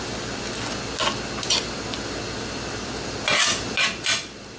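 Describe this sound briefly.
Metal spatula scraping and tapping against a cast-iron skillet as beaten eggs are pushed around, over a steady low sizzle of the eggs frying.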